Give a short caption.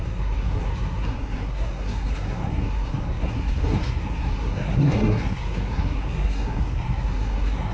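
Z 20500 double-deck electric multiple unit running along the line: a steady rumble of wheels on rail, with a few knocks over rail joints.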